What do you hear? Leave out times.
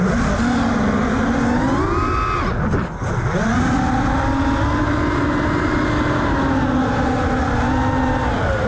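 FPV quadcopter's electric motors whining.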